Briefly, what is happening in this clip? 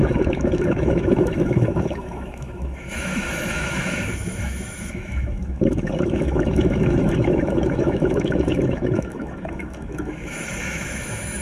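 Scuba diver breathing through a regulator underwater: four short hissing inhales, between longer stretches of exhaled air bubbling and rumbling.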